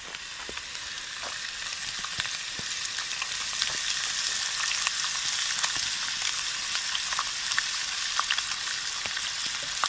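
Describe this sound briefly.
Skin-on brook trout frying skin-side down in lard in a pan on a campfire grill.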